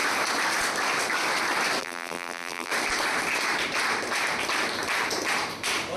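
A roomful of people clapping steadily, applause that thins out near the end.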